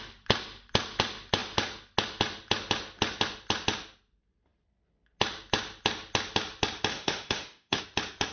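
Tokyo Marui HK45 gas blowback airsoft pistol firing two quick strings of about a dozen shots each, roughly three shots a second, each a sharp crack with the slide's blowback. The strings are separated by a pause of about a second and a half.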